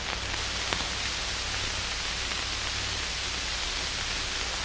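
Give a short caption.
Steady hiss and low hum of a 1940s film soundtrack.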